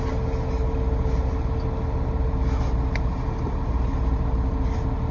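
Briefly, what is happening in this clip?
Steady engine hum and low rumble of a box truck, heard inside the cab, with a constant droning tone.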